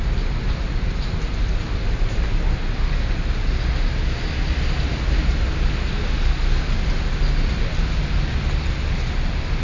Yilan Station, Taiwan - Rainy Day
In the square in front of the station, Conversation between a taxi driver sound, Rainy Day, The traffic noise, Zoom H4n + Soundman OKM II